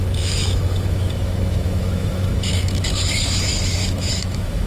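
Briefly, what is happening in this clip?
Fly reel being cranked by hand in three short spells, taking up line while a hooked redfish bends the rod.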